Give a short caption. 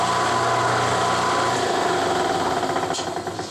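Benchtop mill-drill's spindle motor switched on.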